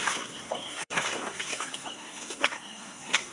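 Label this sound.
stream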